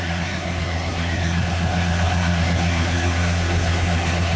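Cadillac Fleetwood Brougham's 5.7-litre small-block V8 idling steadily at the exhaust tip, a deep, even exhaust note with no revving. It grows louder about one and a half seconds in as the tailpipe comes close.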